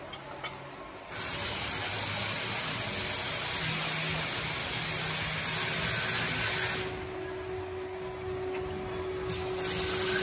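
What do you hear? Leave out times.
Hydraulic tube puller and the pump that powers it at work on heat exchanger tube stubs: a steady hiss in long stretches that stops and starts as each pull cycles.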